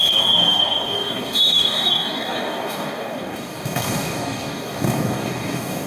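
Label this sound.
volleyball game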